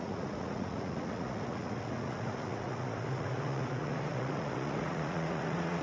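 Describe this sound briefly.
Formula Silverstone single-seater's 1.6 Ford Duratec four-cylinder engine running at speed on track, under loud wind rush at the cockpit.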